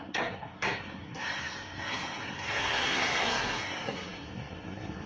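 A few sharp knocks in the first second, then a hand-held electric jigsaw's motor running free with no wood under the blade. It swells to its loudest about three seconds in, then settles lower and steady.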